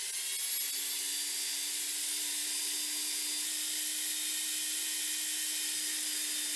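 Benchtop bandsaw motor and blade spinning up over the first second or two, then running steadily with a constant hum and high whine, as a metal hex nut is pushed into the blade to notch it.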